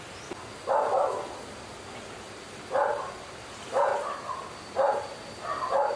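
A dog barking: five short barks, roughly one a second, starting about half a second in.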